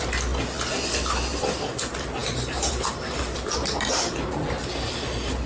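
Close-up eating sounds: scattered wet clicks and smacks of chewing, with a metal spoon clinking against a ceramic soup bowl. The loudest clatter comes about three and a half seconds in.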